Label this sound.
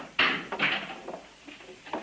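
footsteps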